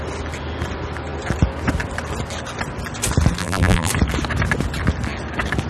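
Footsteps on a concrete sidewalk with the rustle and rattle of the walker's clothing and gear, heard through a police body-worn camera. It is an irregular patter of knocks, with a few louder ones a little past halfway.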